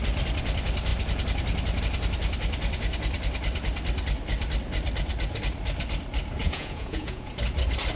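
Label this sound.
radial engine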